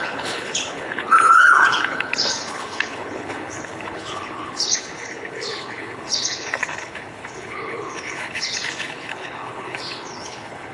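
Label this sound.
bird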